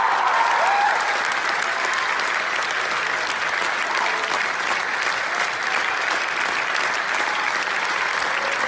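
Audience applauding steadily and densely.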